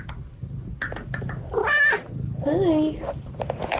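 A pet cat meowing twice: a short, higher meow about two seconds in and a lower, arching one about a second later.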